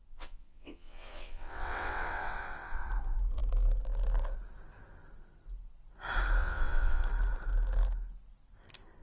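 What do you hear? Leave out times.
Long silver claw-nail extensions scratching and rubbing over a foam-covered microphone, giving crinkly scraping with a heavy rumble.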